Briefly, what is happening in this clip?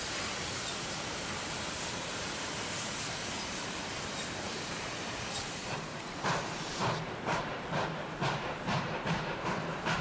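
Narrow-gauge steam locomotive venting steam with a steady loud hiss.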